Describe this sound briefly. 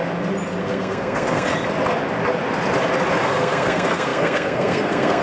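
Melbourne W class tram approaching and passing close, growing steadily louder, its steel wheels clicking over the rail joints and junction.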